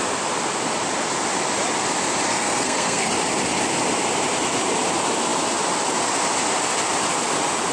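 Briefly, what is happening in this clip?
Ocean surf breaking and washing up the beach.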